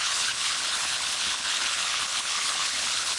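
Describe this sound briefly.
Seasoned chicken pieces frying in hot oil in a nonstick frying pan: a steady sizzle, being browned for brown stew chicken.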